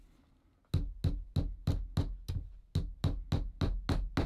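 A hammer tapping tacks through a leather rand into a shoe on its last: about thirteen quick, even taps, roughly three a second, starting about a second in.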